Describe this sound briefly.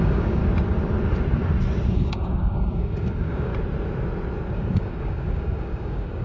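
Airbus A320's twin IAE V2500 turbofans running at takeoff power as the jet climbs away: a broad low rumble that fades steadily as it recedes.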